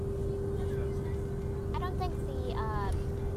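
Steady low rumble of a bus's engine and road noise heard from inside the cabin, with a steady hum held on one note. A voice speaks briefly about two seconds in.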